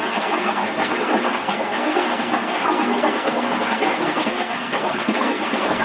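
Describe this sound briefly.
Water running steadily from a bathroom tap into a sink as it fills, a continuous even rush.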